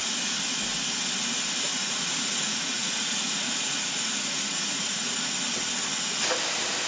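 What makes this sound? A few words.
steam locomotive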